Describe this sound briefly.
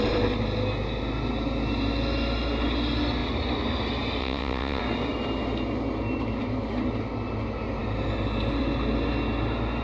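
NefAZ 5299 city bus under way, heard from inside: its Cummins ISBe diesel engine and Voith automatic gearbox running under a low road rumble, with whines that rise and fall in pitch as the bus speeds up and slows.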